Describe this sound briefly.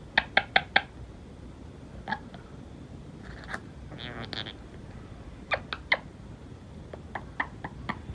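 A pet bird making quick runs of sharp clicks and short chirps.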